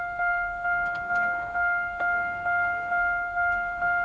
Near the railroad tracks, Trains traveling through, Traffic Sound, Railway level crossing
Zoom H6 MS+ Rode NT4
Yilan County, Taiwan, 26 July 2014